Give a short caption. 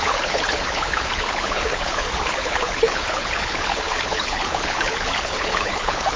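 Small stream flowing steadily over stones, an even rush of water.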